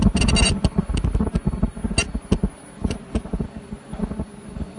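Automatic bouffant cap making machine running, its rollers and mechanism giving off irregular clicks and clatter over a low mechanical rumble, with a dense rattle in the first half-second.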